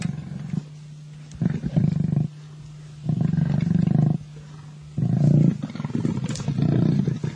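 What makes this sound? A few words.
lion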